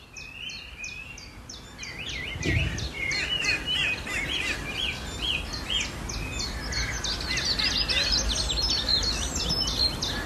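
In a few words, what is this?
birds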